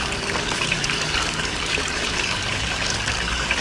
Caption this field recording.
Lavoir Saint Léonard à Honfleur (Calvados)